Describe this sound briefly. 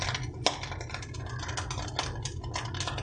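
Steel spoon scraping and clicking against a metal pan as boiled egg yolks are stirred and pressed while frying down to release their oil.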